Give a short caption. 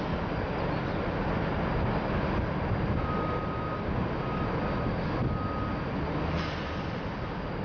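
Heavy diesel engines running steadily.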